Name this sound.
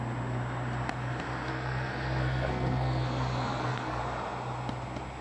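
car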